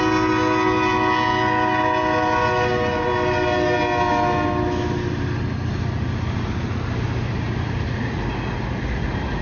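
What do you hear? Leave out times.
Railroad crossing bells ringing over the low rumble of an approaching Union Pacific freight locomotive.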